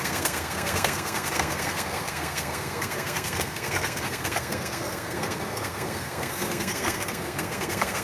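A heavy truck driving on a gravel road, heard from inside the cab: a steady low engine and road rumble with constant small rattles and clicks from the cab and the gravel.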